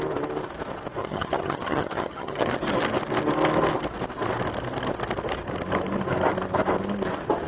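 Opel Astra GSi rally car driven hard on a loose dirt stage: the engine running under load while gravel and stones rattle and clatter continuously against the underbody.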